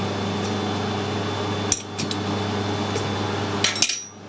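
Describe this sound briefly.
A steady electrical hum.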